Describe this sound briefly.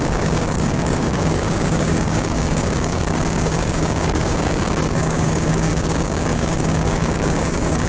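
Steady engine and propeller drone of a light aircraft in flight, mixed with rushing air.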